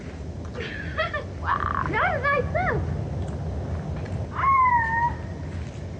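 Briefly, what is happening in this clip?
A child's distant voice calling out.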